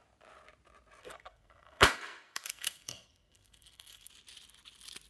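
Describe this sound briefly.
Small latex balloons being handled and cut open with scissors over a bowl of beads: rubber rustling and crinkling in several bursts.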